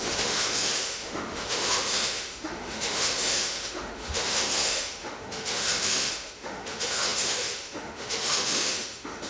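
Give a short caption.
Jelly bean weighing and tub-filling line running.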